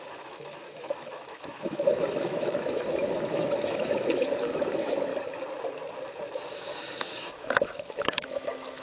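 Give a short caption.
Scuba diver breathing through a regulator, heard underwater.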